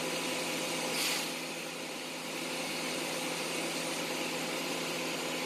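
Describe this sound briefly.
JCB telehandler's diesel engine running steadily.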